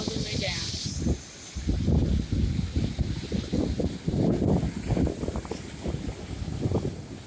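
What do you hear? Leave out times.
Wind buffeting the microphone in repeated low gusts, over waves washing against a rock jetty.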